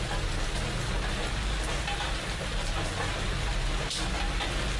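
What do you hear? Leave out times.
Steady rain falling on leafy shrubs, with single drops landing as sharp clicks throughout over an even hiss, and a low rumble underneath.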